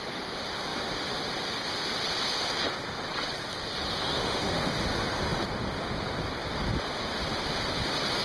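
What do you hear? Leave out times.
Ocean surf breaking and washing through shallow water in a continuous rushing roar, rising and falling with each wave. Wind gusts on the microphone add a low rumble.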